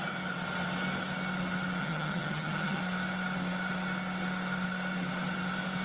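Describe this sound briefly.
Oster countertop blender running at a steady speed, blending a thick smoothie of frozen bananas and frozen mixed berries.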